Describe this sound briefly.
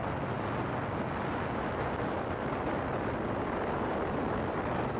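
Strong wind buffeting the microphone: a steady, loud, low rushing noise that covers all other sound.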